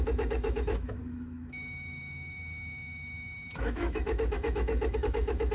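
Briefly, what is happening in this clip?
2004 Honda Civic's starter cranking the engine in two long, evenly pulsing runs.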